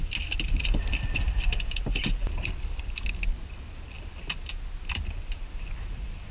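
Scattered sharp clicks and knocks of gear being handled, over a steady low rumble.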